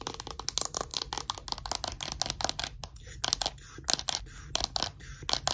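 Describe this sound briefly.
Fast fingernail tapping and scratching on hard plastic bottles. It is a dense, irregular clatter of clicks.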